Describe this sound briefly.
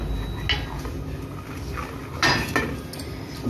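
Knife blade scraping and clicking against a steel pan while cutting through an omelette, in a few short strokes.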